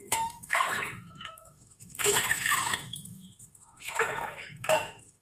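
Water poured from a glass into a stainless-steel pot, in three splashing pours about a second each, with a couple of short splashes between them.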